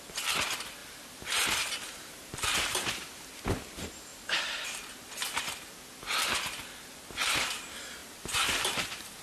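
A person moving through deep snow and bouncing on a trampoline: soft crunching thumps about once a second, with one deeper thud about three and a half seconds in.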